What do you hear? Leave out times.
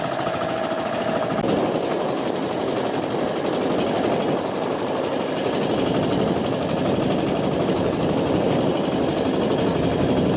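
A fishing boat's engine running steadily, a dense, even mechanical drone with no pauses.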